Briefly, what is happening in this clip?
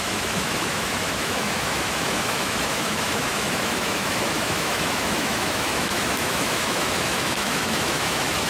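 A small waterfall's falling water makes a steady rushing hiss that grows slightly louder.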